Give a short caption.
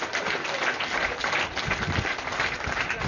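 A large crowd of children applauding, many hands clapping steadily and densely.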